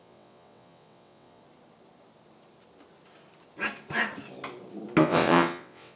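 Two long-haired cats scuffling on a tile floor: after a quiet start, loud noisy bursts of tussling come about four seconds in, with the loudest near the end.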